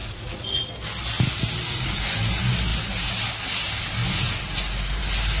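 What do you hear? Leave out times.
Dosa batter sizzling on a hot iron tava as it is spread into a round with a ladle.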